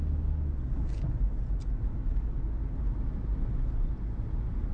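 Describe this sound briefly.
Car driving.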